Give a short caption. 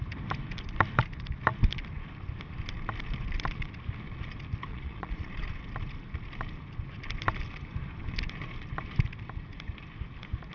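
Mountain bike riding over a rocky dirt trail: a steady rumble of tyres on gravel with wind on the microphone, and frequent sharp rattles and knocks as the bike goes over bumps and stones.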